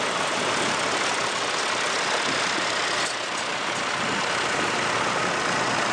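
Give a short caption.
A line of tractors driving slowly past one after another, their engines running steadily.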